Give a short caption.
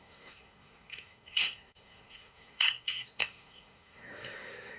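Steel cab door hinges clinking and knocking together as they are handled, metal tapping on metal about half a dozen times with short quiet gaps between; the hinge leaves are loose, their original pins drilled out.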